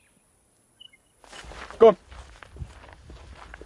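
A voice calls "Come" once, about halfway through, over faint outdoor rustling and steps. Before that there is a brief quiet stretch with a couple of faint high chirps.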